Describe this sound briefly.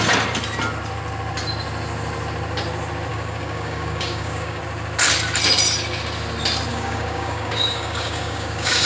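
Caterpillar M322 wheeled material handler's diesel engine running steadily while its grapple loads scrap metal into a rail gondola car, with about five sudden loud crashes of scrap landing.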